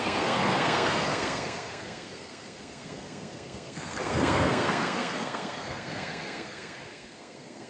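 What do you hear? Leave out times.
Small Mediterranean waves breaking and washing up a shore of coarse sand and scattered pebbles.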